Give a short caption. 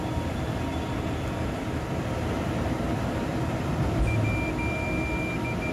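Fluke 115 multimeter's continuity beeper sounding a single high tone across a cartridge fuse.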